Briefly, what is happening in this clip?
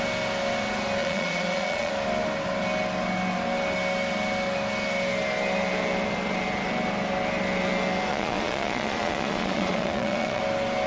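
Droning soundtrack: a dense cluster of held tones over a steady rushing hiss, with no beat or pauses.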